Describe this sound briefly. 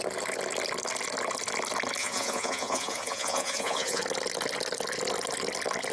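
A thin stream of coffee pouring steadily into a porcelain cup: a continuous, even splashing trickle that does not change.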